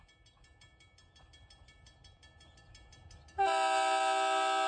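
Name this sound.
train horn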